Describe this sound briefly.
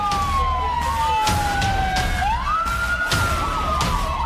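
Several emergency-vehicle sirens from police vehicles and ambulances sounding at once.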